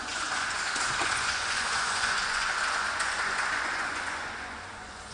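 Audience applauding, dying away over the last couple of seconds.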